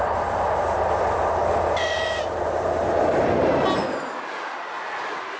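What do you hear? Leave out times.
TEP70BS diesel passenger locomotive passing at speed.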